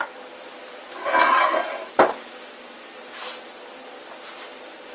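Bearing caps being pulled off a new Spicer 5-760X universal joint cross and set down on the workbench: light metal clinks, a short jangling rattle about a second in, and a sharp clink just after two seconds, the loudest, then a few faint knocks.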